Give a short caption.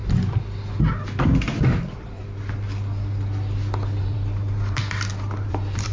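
Kitchen containers being handled in a cupboard and set down by the stove: a glass jar, a milk carton and pots give scattered knocks and clinks.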